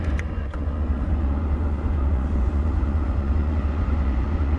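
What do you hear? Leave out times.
Norfolk Southern diesel freight locomotives running as they pull a train of autorack cars slowly past, a loud steady low engine drone.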